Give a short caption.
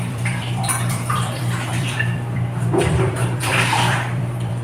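Eating sounds from a meal of instant noodles: chewing and slurping, with chopsticks clicking and scraping on plates, in irregular spurts. A steady low hum sits underneath.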